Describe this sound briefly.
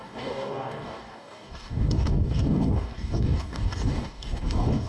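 G&G M4 airsoft electric rifle firing full-auto.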